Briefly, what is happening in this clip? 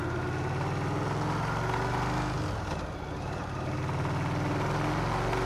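A vehicle driving on an open road.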